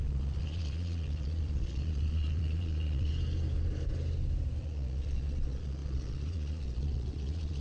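Wind buffeting the camera microphone: a steady low rumble, with a fainter, higher hiss during the first half.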